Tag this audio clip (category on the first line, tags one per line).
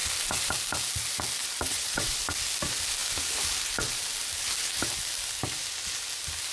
Sound effects > Objects / House appliances
Kitchen
Cooking
Food
Household